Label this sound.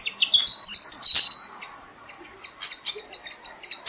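fantail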